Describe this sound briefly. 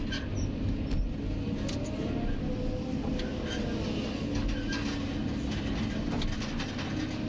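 Kobelco SK200 excavator's diesel engine and hydraulics heard from inside the cab, running steadily under load through a dig-swing-dump cycle loading a dump truck. A whine rises and falls a few times, with scattered knocks and clanks.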